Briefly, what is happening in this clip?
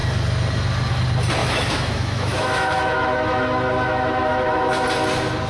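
Diesel freight locomotive passing close by with a heavy low rumble, sounding its horn in several blasts.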